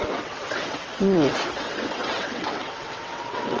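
Chopped onion and garlic sizzling and bubbling in a clay pot as a sofrito is sautéed, with a soft, steady hiss and the light scrape of a wooden spoon stirring.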